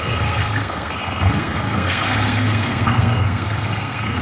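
Heavy vehicle's reversing alarm beeping about once a second over its steadily running diesel engine, with a short hiss about two seconds in.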